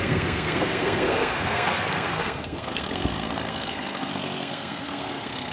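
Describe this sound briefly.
Antique outboard motors running at speed on small boats, a steady engine note over the rush of water and wind.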